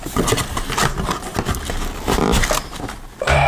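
Knife cutting and pulling at the plastic packaging that holds a toy inside a cardboard box, with irregular rustling, scraping and clicking of the cardboard and plastic.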